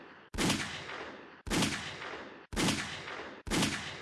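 Four shots from a 3-inch-barrel 9mm pocket pistol firing 124-grain +P hollowpoint loads, about one a second. Each sharp report is followed by a fading echo that cuts off abruptly as the next shot begins. The tail of an earlier shot is heard at the start, and the last echo dies away near the end.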